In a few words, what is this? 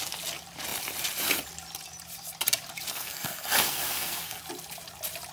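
bricks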